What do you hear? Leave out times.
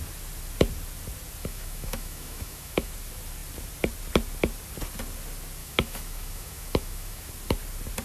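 Irregular sharp clicks and taps of a stylus on a drawing tablet as coloured shapes are drawn and colours are picked, over a faint steady electrical hum.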